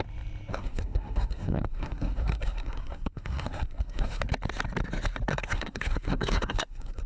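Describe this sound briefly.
Fingers rubbing, scraping and knocking on the housing of an action camera right at its microphone, many close clicks and scrapes, over the low hum of an ATV engine idling.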